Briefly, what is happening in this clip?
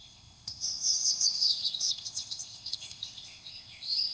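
Chorus of birds chirping and singing.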